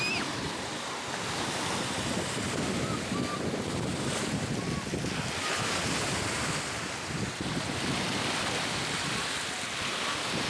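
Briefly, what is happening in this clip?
Small sea waves washing in over the sand at the shoreline, a steady rush of surf, with wind buffeting the microphone.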